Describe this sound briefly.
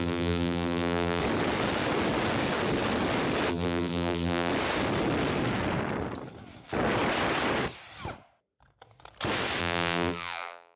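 Electric drill running and boring small holes through MDF board, in several separate runs that start and stop abruptly.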